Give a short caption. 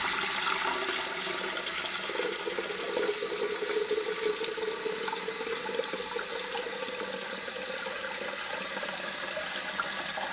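A few knocks as a stainless-steel electric kettle is handled.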